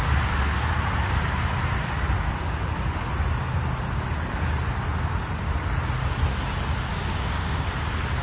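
Steady high-pitched insect chorus, like crickets, droning without a break over a low steady rumble.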